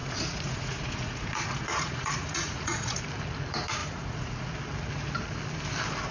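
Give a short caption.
Noodles stir-fried in a wok, sizzling, with repeated scrapes and clinks of a metal spatula and ladle against the wok over a steady low hum.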